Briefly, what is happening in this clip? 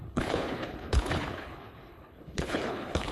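Weco 'Blow Out' 27-shot firework battery firing.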